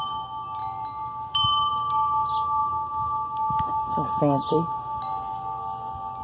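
Wind chimes ringing: several long, steady metal tones hanging on, with a fresh, louder strike about a second in.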